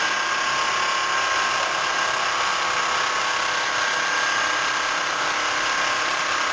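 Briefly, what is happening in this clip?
Double-needle quilting machine running and stitching with a steady mechanical whine.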